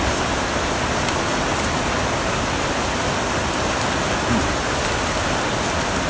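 Steady hiss of rain falling on forest foliage, with a few faint scattered ticks of drops.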